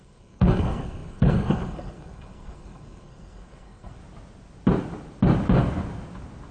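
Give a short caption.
Aerial fireworks bursting: about seven sharp bangs in irregular groups, each with an echoing tail. They sound muffled, picked up by a dashcam microphone inside a parked car.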